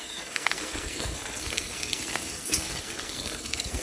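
Bicycle rolling on a gravel trail: steady crunch of tyres on loose stone with small clicks and rattles from the bike, and wind rumbling on the handlebar-mounted microphone.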